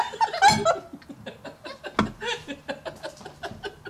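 Several people laughing, stifled behind their hands, in short repeated bursts after a louder outburst at the start. A short, sharp burst comes about two seconds in.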